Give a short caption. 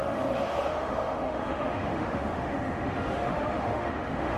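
Beryl Spring, a Yellowstone hot spring, boiling and surging while its steam vent hisses: a loud, steady rush of churning water and escaping steam.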